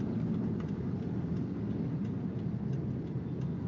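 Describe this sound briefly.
Car driving in slow city traffic, heard from inside the cabin: steady engine and road rumble.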